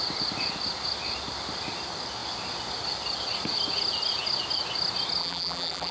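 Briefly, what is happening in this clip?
Insects chirring: a high, steady, pulsing chirr, with faint scattered clicks under it.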